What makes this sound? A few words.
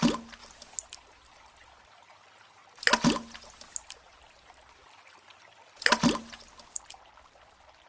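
water plop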